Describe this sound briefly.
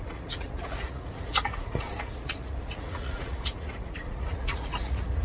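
Close-up eating sounds: chewing, with scattered sharp crunches and mouth clicks, from a meal of roast pork, rice and raw cucumber eaten by hand.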